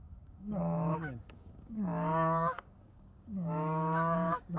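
Hand-blown Canada goose call sounding three loud, drawn-out honks, each holding a low note and then breaking upward at the end, to call a single goose in to the decoys.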